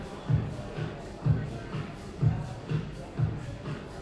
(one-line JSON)
{"title": "neoscenes: Luna Park disco security", "latitude": "-33.85", "longitude": "151.21", "altitude": "23", "timezone": "Australia/NSW"}